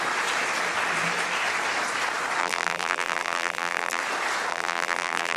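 Audience applauding steadily, welcoming the speaker to the podium.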